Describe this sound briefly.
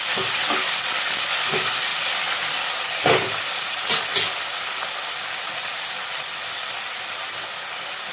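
Chopped onions and green chillies sizzling in hot oil in an aluminium pot, stirred with a metal spoon that scrapes and knocks against the pot now and then.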